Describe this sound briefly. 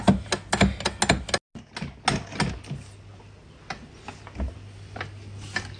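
Rapid plastic clicking and tapping from a child's hands on a toy ride-on car's steering wheel.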